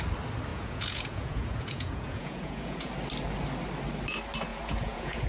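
Irregular light clicks and clinks of small metal parts and hardware being handled, about seven in all, over a steady low hiss.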